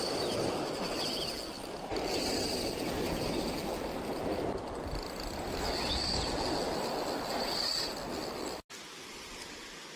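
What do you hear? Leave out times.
Surf breaking and washing up a beach, with wind on the microphone, a loud steady rushing noise.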